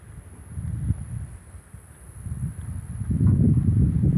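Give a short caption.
Wind buffeting a phone's microphone outdoors.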